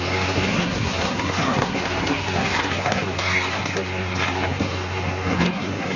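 L&T Komatsu hydraulic excavator's diesel engine running steadily as its arm tears into a house, with scattered cracks and crashes of timber, brick and roofing breaking away and falling.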